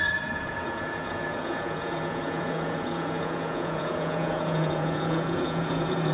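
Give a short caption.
Z30125 heavy-duty radial drilling machine drilling metal with a large twist drill: the spindle drive gives a steady whine of several even tones.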